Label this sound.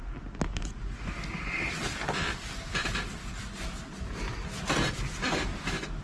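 handling noise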